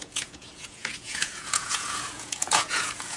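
Cotton fabric being peeled off a sticky cutting mat's fabric support sheet and the plastic mat being handled: irregular crinkling, tearing-like rustle with a few small clicks.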